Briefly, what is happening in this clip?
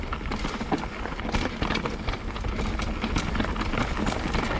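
Mountain bike riding fast over a rough dirt singletrack.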